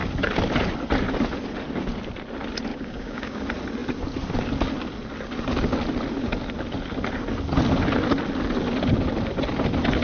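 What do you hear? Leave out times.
Trek Remedy 8 mountain bike descending a rough downhill trail. Wind buffets the microphone over the tyres rolling on dirt and rock, with frequent clattering knocks from the bike over bumps.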